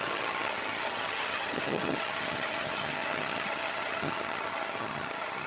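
Road traffic of cars, buses and three-wheelers with engines idling and creeping slowly along, a passing vehicle fading away at the start. A brief knock about one and a half seconds in.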